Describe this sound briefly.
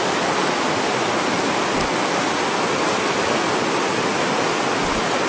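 River water rushing in a loud, steady roar close to the microphone.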